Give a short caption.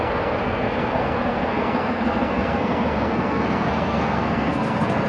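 British Rail Class 47 diesel locomotive, with its Sulzer twelve-cylinder engine, passing close by with a train of passenger coaches.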